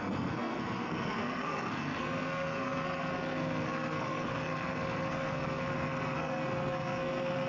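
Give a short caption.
Fire-engine turntable ladder running, its truck engine driving the hydraulics as the ladder raises and extends the basket.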